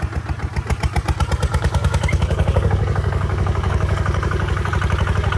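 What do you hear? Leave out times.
Single-cylinder Kubota ZT155 diesel engine of a two-wheel walk-behind tractor chugging under load as it pulls a disc plough through wet soil.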